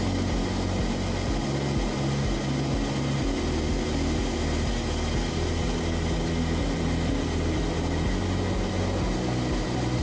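Turboprop aircraft in flight: a steady drone of engine and propeller over rushing air, with a low, uneven throb underneath.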